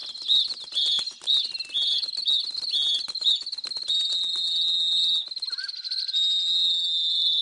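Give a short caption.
Insect chirping, cricket-like, repeating in a steady, even rhythm.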